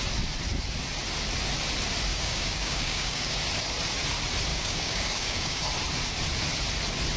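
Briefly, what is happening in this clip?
Heavy hail and rain striking a concrete rooftop: a steady, dense hiss of drops and small hailstones hitting the surface, with a steady low rumble beneath.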